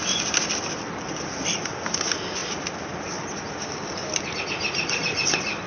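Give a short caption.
Small dogs' claws ticking and pattering on concrete as they move about hunting.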